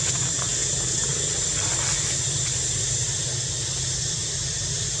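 Steady outdoor background noise: a low, even rumble under a constant high-pitched hiss.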